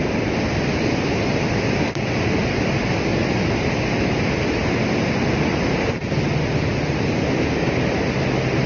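Fast, turbulent water rushing past a sluice gate, a steady hiss, with one brief click about one and a half seconds in.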